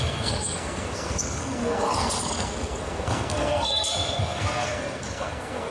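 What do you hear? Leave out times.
Basketball bouncing on a hardwood court during play, with short high squeaks from shoes and players' voices calling out, all echoing in a large sports hall.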